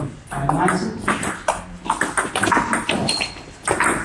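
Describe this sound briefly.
Table tennis rally: the ball clicking sharply off bats and table many times in quick succession.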